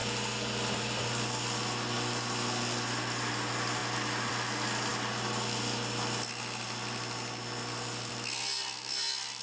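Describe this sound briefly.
General 350 table saw running and cutting into a plexiglass sheet held down over the blade. A steady motor hum comes first.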